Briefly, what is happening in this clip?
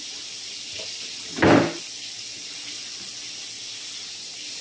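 Fish frying in hot oil: a steady sizzle.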